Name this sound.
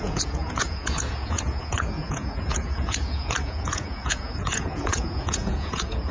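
plastic bottle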